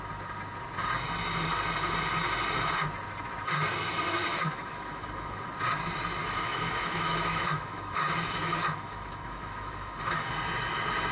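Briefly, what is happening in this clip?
Drill press running steadily while drilling a series of holes through an aluminium router insert plate.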